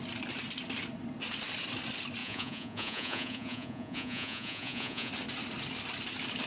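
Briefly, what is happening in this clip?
Aluminium foil crinkling and rustling in repeated bursts as it is handled.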